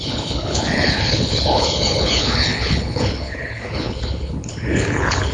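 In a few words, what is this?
bird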